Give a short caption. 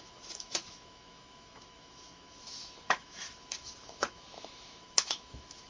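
Trading cards being handled and sorted on a table: a dozen or so light, sharp clicks and taps at irregular intervals.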